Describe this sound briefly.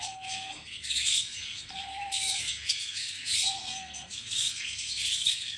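A dove cooing in a wire cage.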